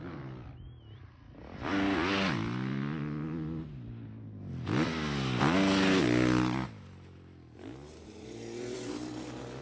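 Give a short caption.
Honda CRF450RW four-stroke single-cylinder motocross bike on the track, its engine revving up and falling away again and again as the throttle is opened and shut, swelling loudest as the bike passes close.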